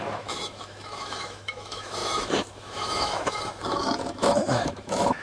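Concrete cinder block and gritty sand scraping and rubbing as the block is shifted and bedded into the ground to level a plank, in irregular strokes, with a couple of louder scrapes near the end.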